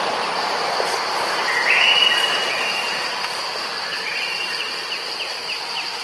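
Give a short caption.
Tropical forest ambience: a steady, high insect drone.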